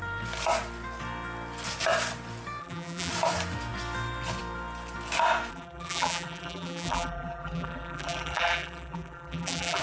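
Chef's knife slicing a head of cabbage on a bamboo cutting board: about nine separate sharp chops, spaced irregularly one to two seconds apart.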